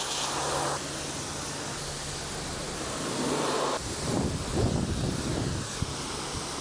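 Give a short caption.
Pressure washer jet spraying water onto a car, a steady loud hiss over a steady low hum.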